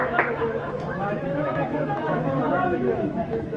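Background chatter of several voices, with two sharp strikes in the first half-second.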